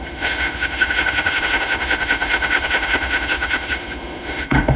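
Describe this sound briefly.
Coarse ground black pepper shaken from a plastic shaker bottle over raw vegetables.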